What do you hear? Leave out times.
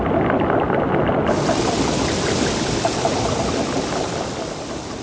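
Ambient outro of a spoken-word track: a dense, watery hiss full of fine crackles.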